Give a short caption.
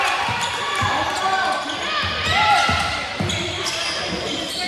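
Indoor basketball game: a basketball bouncing on a hardwood court and sneakers squeaking, with indistinct shouts from players and spectators, all echoing in a large gym.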